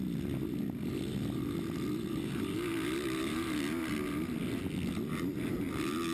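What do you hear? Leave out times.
Racing minibike's single-cylinder four-stroke engine heard from a camera on the bike, loud throughout, its pitch repeatedly climbing as the rider opens the throttle and falling back as he rolls off and shifts.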